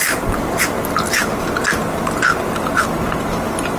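Someone biting and chewing crisp shredded dried squid strips, a series of sharp, separate crunches in an uneven rhythm.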